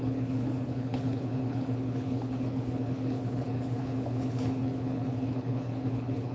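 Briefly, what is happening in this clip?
A steady low mechanical hum made of two droning tones, unchanging throughout, with a few faint ticks now and then.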